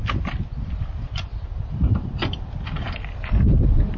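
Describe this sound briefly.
Kartt caravan jockey wheel being fitted and wound down by its crank handle: runs of rapid, evenly spaced metallic clicks from the winding mechanism, with occasional heavier knocks as the wheel and clamp are handled.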